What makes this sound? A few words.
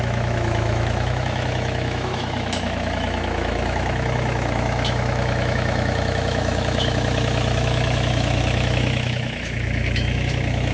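tractor engine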